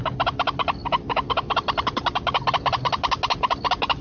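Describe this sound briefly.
Male white-breasted waterhen (ruak-ruak) calling.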